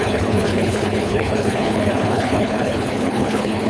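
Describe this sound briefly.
A steady mechanical hum with a constant low tone, like a fan or small motor running.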